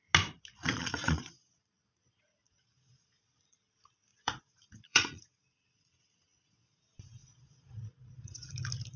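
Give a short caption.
A serving spoon and beef marrow bones clinking and knocking against a serving dish as curry is dished out: a handful of separate clinks and knocks with quiet gaps between.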